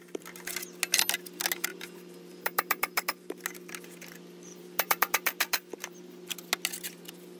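Light, quick hammer taps on a railroad spike used as a chasing tool against a galvanized sheet-metal box on a rail anvil, in short bursts of several taps a second. The spike is tightening the seam edges and flattening the rivets.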